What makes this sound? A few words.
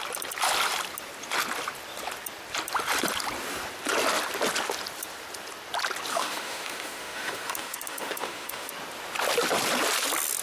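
water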